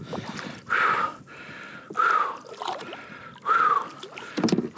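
Water splashing and sloshing against the kayak as a hooked redfish thrashes at the side while a hand reaches in to grab it, in about four separate bursts roughly a second and a half apart.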